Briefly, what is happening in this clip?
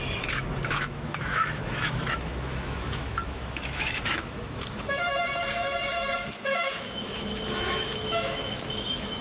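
Repeated clinks and knocks of cooking pots and utensils over a steady low background hum.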